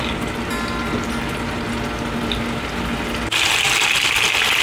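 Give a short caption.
Mutton kofta kababs shallow-frying in hot oil in a pan.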